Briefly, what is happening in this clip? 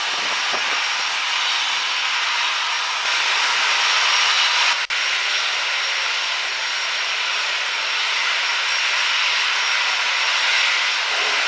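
Boeing 737's twin jet engines running at low taxi thrust as the airliner rolls forward.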